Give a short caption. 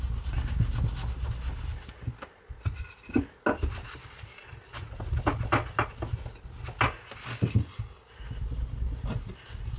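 Kitchen knife blade stroked along a leather strop charged with green polishing compound, to bring the blade to a mirror polish.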